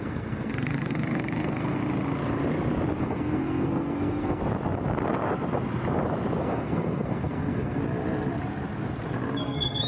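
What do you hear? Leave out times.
Motorcycle engines running as several bikes ride along a road, heard from one of the moving motorcycles; the engine note wavers up and down with the throttle.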